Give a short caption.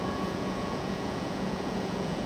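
Steady hum of a stationary W7 series Shinkansen's air-conditioning and equipment blowers at the platform, with a low steady tone running through it.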